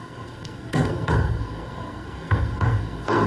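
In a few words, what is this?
object handling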